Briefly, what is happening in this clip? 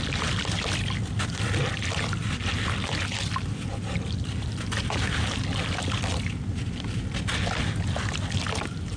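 Crumbly cement block being crushed by hand, its powder pouring and pattering into muddy water, with hands sloshing in the water and dipping the block. Sharp crackles and snaps of the crumbling material come throughout.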